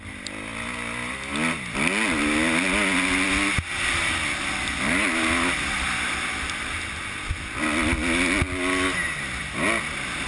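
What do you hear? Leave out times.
2011 Kawasaki KX250F's four-stroke single-cylinder engine revving hard, climbing and falling again and again as the rider works the throttle and gears.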